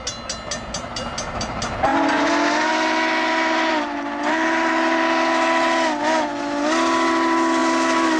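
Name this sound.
steam locomotive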